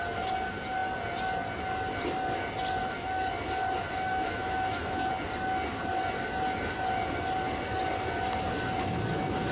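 A steady, high, siren-like tone holds throughout, with short high chirps scattered over it. The low rumble of the Kiya E195 rail-transport railcar rolling slowly in across the points grows louder in the last couple of seconds.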